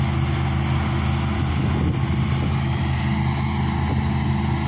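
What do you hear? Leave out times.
A vehicle engine running steadily: a constant low hum under even road or wind noise.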